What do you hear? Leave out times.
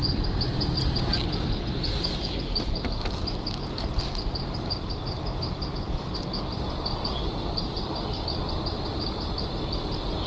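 Outdoor ambience: an insect chirping in a steady, rapid, even rhythm over a low rumble, with a few short bird calls.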